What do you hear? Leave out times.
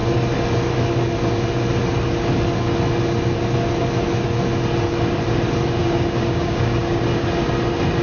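Cessna 172's piston engine and propeller droning steadily, heard inside the cabin through final approach, touchdown and landing roll.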